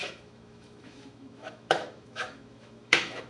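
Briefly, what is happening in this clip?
A utensil knocking and scraping against a frying pan as seasoned ground beef is stirred and chopped: several sharp knocks at irregular intervals, each with a short scrape.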